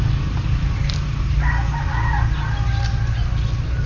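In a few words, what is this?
rooster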